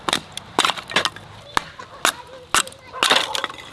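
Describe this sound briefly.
Knife splitting thin strips of kindling off a stick of firewood.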